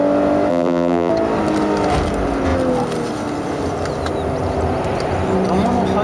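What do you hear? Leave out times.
Lexus LC500h's 3.5-litre V6 hybrid engine running hard through the gears.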